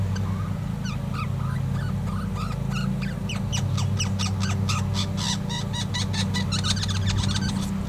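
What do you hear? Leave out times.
A lawnmower engine runs steadily in the distance, with birds calling over it in short rising chirps.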